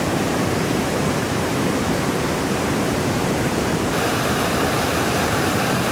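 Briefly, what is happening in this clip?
Fast mountain stream rushing white over boulders, a steady churning of water.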